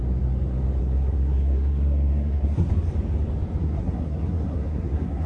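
Steady low engine and road rumble of a moving car heard from inside the cabin, with a brief knock about two and a half seconds in.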